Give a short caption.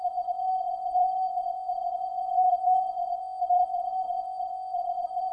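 A steady pure sine tone at about 729 Hz, holding one pitch.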